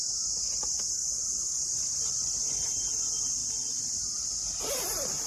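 A steady, high-pitched chorus of insects shrilling without a break.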